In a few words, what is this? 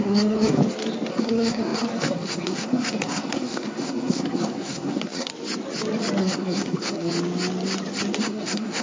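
hand pump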